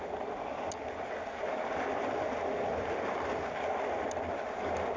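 A trash can dragged across a concrete floor, a steady scraping rumble that stops just after the end.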